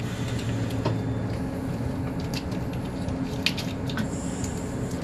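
Steady low hum of operating-room equipment, with a few faint clicks and rustles from gloved hands handling a syringe and drapes.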